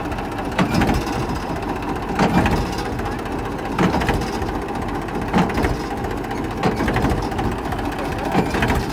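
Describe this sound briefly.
Mahindra 265 DI tractor's three-cylinder diesel engine running steadily while its hydraulic pump holds the tipping trolley fully raised.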